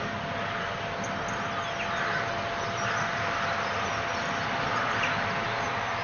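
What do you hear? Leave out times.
Outdoor shoreline ambience: birds calling with short high chirps over a steady background hum and soft, regular rushing noise.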